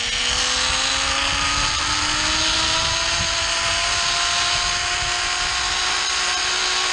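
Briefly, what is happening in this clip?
Zipline trolley pulleys running along the steel cable: a whine that rises in pitch as the rider picks up speed, holds steady through the ride.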